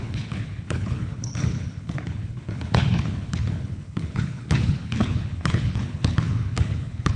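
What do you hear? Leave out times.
A basketball being dribbled hard on a hardwood gym floor: a steady, rapid run of bounces that goes on without a break.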